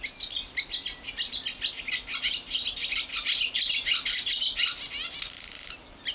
Sound effects > Animals
250427-15h57 Gergueil Bird
Subject : A bird in Gergueil Date YMD : 2025 04 27 15h57 Location : Gergueil France. Hardware : Zoom H5 stock XY capsule. Weather : Processing : Trimmed and Normalized in Audacity.
2025, Ambience, April, bird, Gergueil, H5, Outdoor, Rural, Spring, Village, XY, Zoom